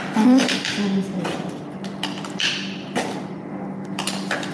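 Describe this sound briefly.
A young child's voice in short bursts.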